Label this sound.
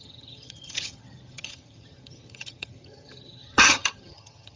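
bananas snapping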